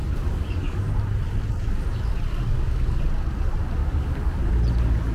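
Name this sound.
bird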